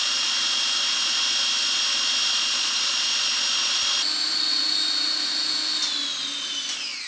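Electric food processor motor whipping chilled cream with banana and frozen strawberries into a thick mousse, running with a steady high whine. Its pitch shifts about four seconds in, then the motor is switched off and the whine falls away as the blade spins down near the end.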